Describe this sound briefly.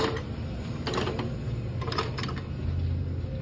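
Metal crank of a coin-operated capsule toy vending machine being turned, giving a series of sharp clicks and clunks.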